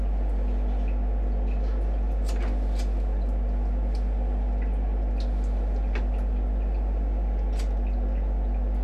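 Steady low electrical hum with a few faint clicks scattered through it.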